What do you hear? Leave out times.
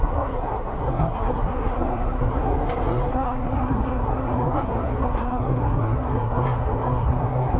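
Seibu 101-series resistance-control electric train running, heard from inside motor car MoHa 247. Under a steady rumble, a whine slowly falls in pitch as the train loses speed, with scattered clacks of wheels over rail joints.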